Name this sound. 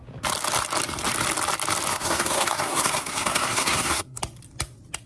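snack bag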